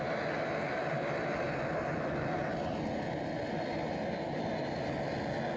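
Butane gas torch firing a loud, steady hissing flame into split firewood to light it.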